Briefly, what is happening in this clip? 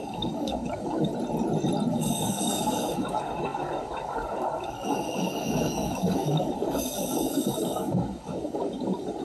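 Scuba diver breathing underwater through a regulator.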